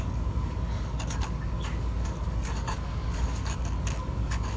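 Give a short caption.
Felt-tip Sharpie marker writing on paper: many short, irregular scratchy strokes as letters are drawn, over a steady low hum.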